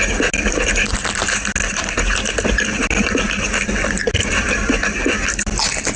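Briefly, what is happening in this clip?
Close-miked eating by hand: fingers squishing and mixing rice into curry on a plate, with many small, irregular wet clicks.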